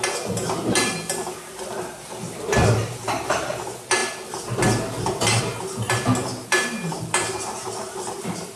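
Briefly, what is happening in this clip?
Metal spatula stirring in a steel wok on a gas stove.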